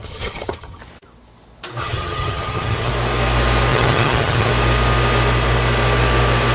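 Air-conditioner condenser unit starting suddenly about one and a half seconds in, as the newly fitted contactor closes: the compressor and condenser fan then run with a steady low hum and a rush of air.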